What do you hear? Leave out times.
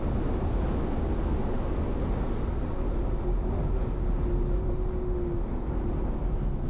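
Sixth-generation Camaro SS 1LE's 6.2-litre LT1 V8, heard from inside the cabin, pulling hard on track.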